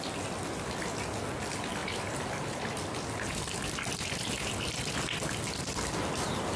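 Water trickling and dripping off a rock overhang: a steady hiss of falling water, joined about halfway through by a patter of separate drops splashing into a shallow pool.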